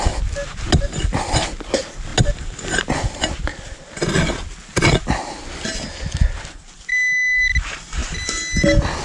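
A pick striking hard, dry soil in repeated blows, a knock every second or so. Near the end a Minelab Equinox 800 metal detector gives a steady high beep for about half a second, then a few shorter beeps: the detector signalling a metal target in the dug hole.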